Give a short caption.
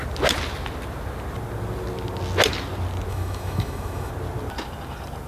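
Golf clubs striking balls off the tee.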